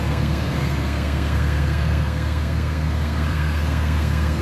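Microbus engine running steadily under way, a loud low drone with road noise, heard from inside the vehicle.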